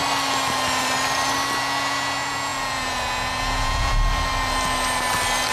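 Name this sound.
bone saw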